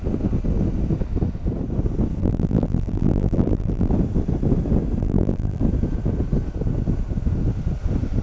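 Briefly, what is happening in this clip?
Motorcycle on the move: engine running under steady heavy wind buffeting on the microphone.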